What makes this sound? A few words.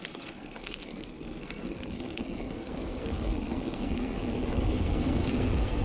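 bicycle riding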